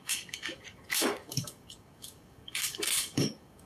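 CZ Model Z .25 pocket pistol being function-checked after reassembly: the slide is worked by hand, giving a string of sharp metallic clicks and clacks, roughly one every half second, some sharper and some duller.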